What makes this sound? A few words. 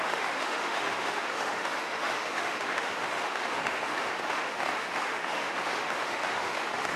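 applause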